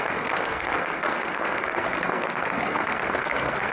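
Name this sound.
audience applause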